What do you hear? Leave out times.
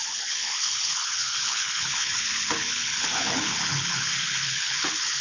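Raw chicken pieces sizzling in hot oil and spice masala in a kadai, stirred with a spatula that knocks and scrapes against the pan many times. This is the meat being turned to coat it just after it goes into the cooked-down masala.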